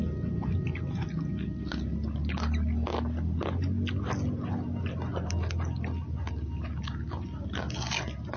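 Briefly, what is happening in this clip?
Close-up chewing and biting of food eaten by hand, with wet mouth sounds and crunching, over a steady low hum.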